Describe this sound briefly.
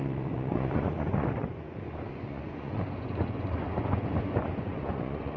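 Wind buffeting the microphone of a moving motorcycle, gusty and uneven, with the motorcycle's engine running steadily underneath.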